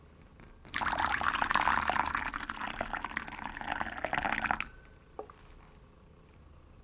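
Warm water poured in a steady stream into a ceramic bowl of syrup, splashing and filling for about four seconds before stopping abruptly. A single small drip follows just after.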